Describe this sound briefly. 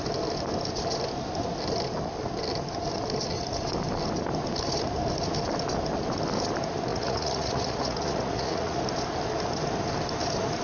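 Riding noise of a road bicycle picked up by a bike-mounted camera: steady tyre and wind noise that grows louder as the bike gathers speed.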